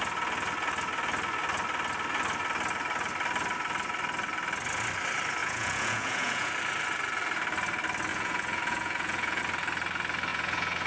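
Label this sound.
tractor engine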